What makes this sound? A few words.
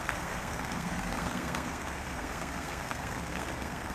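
rain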